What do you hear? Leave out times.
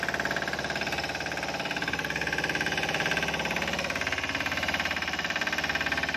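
A fishing boat's diesel engine running steadily, an even, unbroken drone.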